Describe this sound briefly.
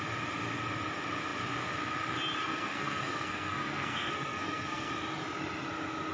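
Diesel engines running under load.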